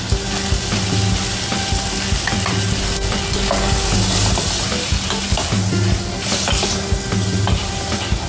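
Mutton pieces frying in a stainless steel pan with powdered spices, sizzling steadily while a wooden spatula stirs them, with scattered scrapes and taps of the spatula against the pan. The sizzle grows louder around the middle.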